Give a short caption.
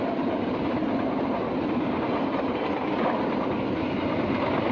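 Diesel-hauled passenger train passing close by.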